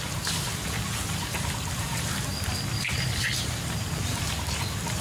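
Outdoor ambience with a steady low hum and a few short, high animal chirps: one at the start and two close together a little past the middle.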